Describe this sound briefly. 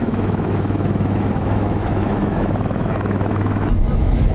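Marine Corps UH-1Y Venom helicopters running close by, with turbine whine and steady rotor noise.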